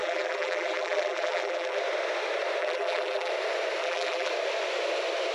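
Storm runoff rushing over concrete spillway steps and churning through a flooded concrete drainage channel: a steady, loud rush of water.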